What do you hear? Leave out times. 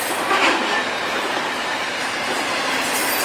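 Double-stack intermodal freight cars rolling past at speed: steady wheel-on-rail rumble and clatter with a few brief high-pitched wheel squeals.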